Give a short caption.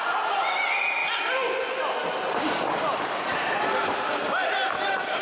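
Many voices shouting and calling out around a Muay Thai ring during a bout, with a few sharp thuds of blows landing.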